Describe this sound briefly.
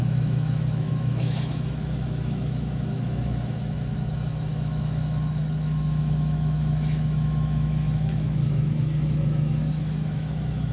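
Steady low engine drone of road-repair machinery: a small ride-on steamroller compacting fresh patching, with a backhoe and dump truck running. A few short sharp knocks are scattered through.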